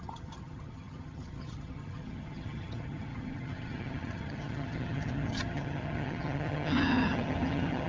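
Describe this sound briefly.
Eating sounds, chewing salad, with faint clicks of a plastic fork on a plastic bowl, over a steady low car rumble.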